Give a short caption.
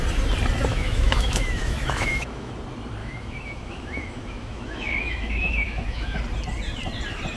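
Outdoor ambience.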